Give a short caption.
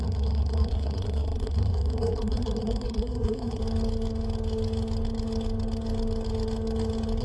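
Chevrolet S-10 pickup's engine running at a steady, unchanging pitch over a heavy low rumble.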